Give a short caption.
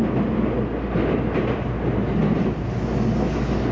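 JR West 227 series electric train running at speed between stations, heard from inside the passenger car: steady running noise of the wheels on the rails and the car body.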